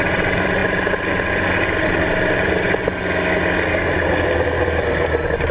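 Kawasaki Z-series air-cooled DOHC inline-four motorcycle engine running steadily under way, recorded close to the engine with wind and road rush mixed in; it fades away near the end.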